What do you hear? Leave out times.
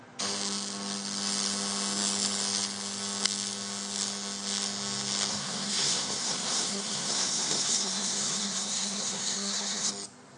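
AC TIG welding arc on aluminium pipe: a steady electric buzz with hiss.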